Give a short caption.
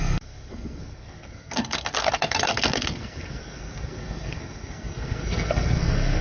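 Car tyre rolling over hard plastic toys, the plastic cracking and crunching in several short sharp bursts over the low sound of the slowly moving car.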